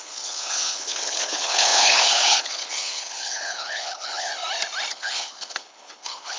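Arrma Typhon RC buggy's tires spinning and scrabbling on dirt, a rasping scrape loudest about one and a half seconds in, with short rising and falling whines from its electric motor.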